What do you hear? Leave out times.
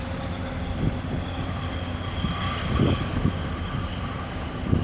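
Wind buffeting the microphone in repeated gusts, over the steady drone of a boat's engine with a faint steady whine, on choppy open water.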